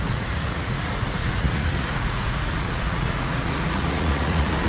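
Steady rain falling, a constant hiss with a low rumble underneath.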